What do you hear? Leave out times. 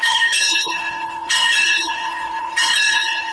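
The two electric warning bells of an Italian FS 64 railway level crossing ringing with quick, even strokes, signalling that a train is coming and the barriers are about to close.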